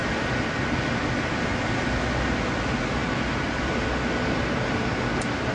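Steady mechanical drone with hiss and a faint high whine, as of running workshop machinery or ventilation, with one faint tick near the end.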